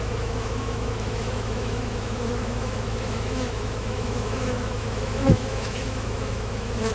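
Honeybee colony humming steadily from an open hive, with a brief louder buzz that drops in pitch about five seconds in.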